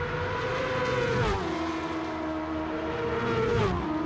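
Two superbikes passing at racing speed about two and a half seconds apart, each engine's pitch dropping sharply as it goes by.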